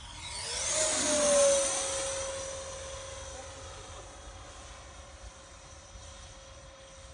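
Electric ducted-fan (impeller) whine of a Sebart Mini MB-339 model jet taking off. It rises as the jet approaches, is loudest about one and a half seconds in as it passes with a slight drop in pitch, and then fades steadily as the jet climbs away.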